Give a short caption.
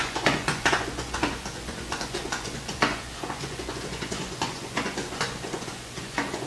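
Typing on a MacBook laptop keyboard: irregular key clicks in short runs with brief pauses between them.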